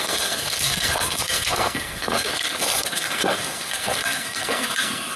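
Footsteps on a dirt road with irregular light knocks and clinks from a carried shovel and bucket.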